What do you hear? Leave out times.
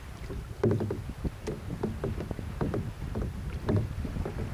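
Kayak paddle strokes splashing and water washing along the hull, with wind rumbling on the microphone.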